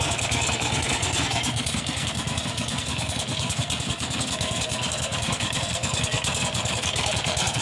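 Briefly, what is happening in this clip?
Petter-type ('Peter') stationary diesel engine running steadily, driving a belt-driven air compressor, with a fast, even chugging beat.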